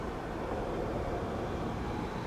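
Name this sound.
vehicle noise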